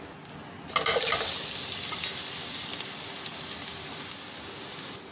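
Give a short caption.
Chopped red onions going into hot oil in a pot.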